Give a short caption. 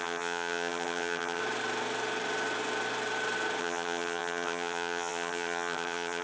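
Movie projector running: a steady mechanical whir with a constant tone, unchanging throughout. This is the sound of silent home-movie film being played back.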